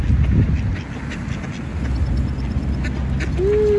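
Mallard ducks quacking and calling, with wind rumbling on the microphone.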